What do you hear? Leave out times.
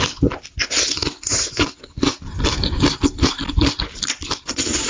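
Close-miked chewing of a big mouthful of black bean noodles with green onion kimchi: loud, continuous wet smacking with crisp crunches from the kimchi stalks.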